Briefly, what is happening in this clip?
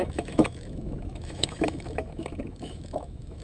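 Irregular knocks and clicks of a fishing rod and reel being handled in a canoe.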